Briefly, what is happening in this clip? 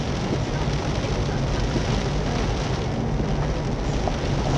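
Heavy downpour falling on a car's roof and windscreen, heard from inside the cabin as a steady, dense hiss.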